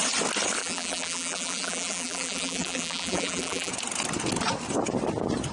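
Gravel crunching and crackling steadily under movement along a loose-surfaced track, a dense run of small clicks, with a few louder crunches near the end.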